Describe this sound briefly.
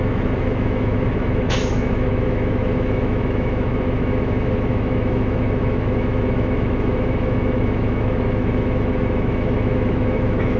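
Solaris Urbino 18 IV articulated city bus heard from inside the passenger cabin, its engine running steadily.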